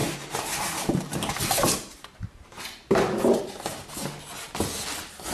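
Hands handling the packing inside a TV's cardboard shipping box: styrofoam blocks and plastic wrap rubbing and scraping, with scattered light knocks and one sharp knock about three seconds in.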